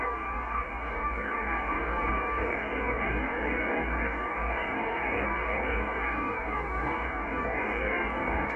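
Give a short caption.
Shortwave radio audio from a Yaesu FTdx10 tuned to a weather fax transmission: one steady tone over the hiss of band noise.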